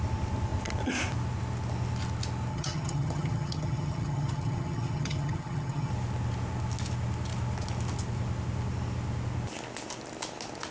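Persian kitten purring close by, a fast, even low rumble that stops about nine seconds in. A sharp click about a second in and light ticks from kittens playing with their toys.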